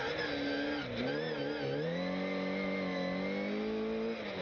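Classic Mini's 1380 cc A-series four-cylinder engine pulling hard on a hillclimb run. The revs dip and waver about a second in, climb steadily for about two seconds, then drop sharply near the end.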